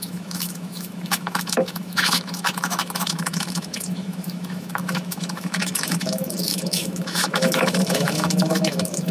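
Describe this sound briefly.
Close-miked chewing and biting of crispy fried chicken: many small crackling crunches and mouth clicks.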